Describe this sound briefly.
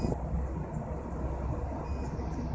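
Taxi cabin noise at highway speed: steady low rumble of the engine and tyres on the road.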